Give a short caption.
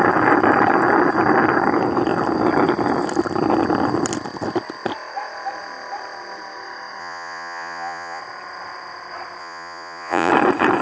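Suction hose drawing honey and air out of opened stingless-bee (Heterotrigona itama) honey pots.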